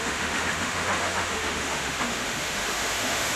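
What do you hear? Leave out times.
Road traffic: cars and trucks passing on the road ahead.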